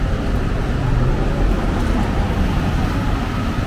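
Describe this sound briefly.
City street ambience: steady rumble of road traffic going by.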